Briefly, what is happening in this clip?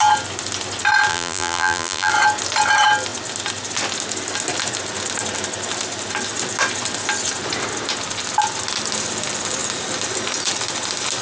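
Grasshoppers frying gently in shallow vegetable oil in a cast-iron skillet as they crisp up: a steady sizzle with many small crackles and pops.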